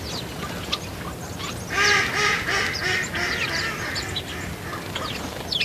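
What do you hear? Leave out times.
House sparrows chirping in short, scattered high notes around a bird feeder.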